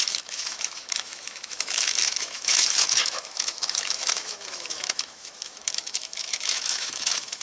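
A paper bag crinkling and rustling as it is opened and handled. It stops about a second before the end, followed by a single sharp click.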